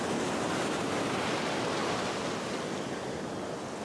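Ocean surf breaking and washing over the shallows, a wave swelling about a second or two in and then easing off.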